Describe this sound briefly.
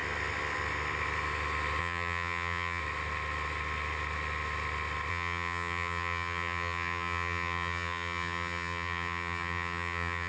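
Paramotor engine and propeller running steadily in powered flight.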